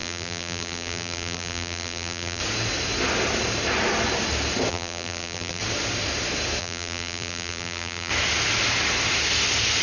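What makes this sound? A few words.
forging hammer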